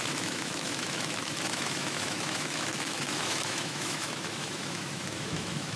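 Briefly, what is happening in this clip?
Steady rain falling, with scattered sharp ticks of drops striking close by.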